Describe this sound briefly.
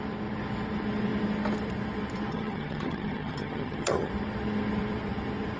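Scattered clinks of hand tools and a few short bursts of a power tool against sheet metal, over a steady low hum.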